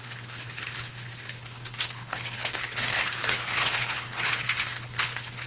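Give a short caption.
Clear plastic protective film on a diamond painting canvas crinkling and rustling as hands smooth it flat, in repeated strokes.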